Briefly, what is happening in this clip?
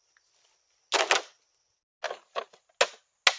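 A blade chopping into green bamboo poles. Two single knocks come first.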